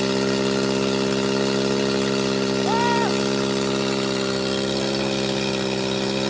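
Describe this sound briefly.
Mahindra 575 DI tractors' four-cylinder diesel engines running hard at full throttle, chained together and pulling against each other.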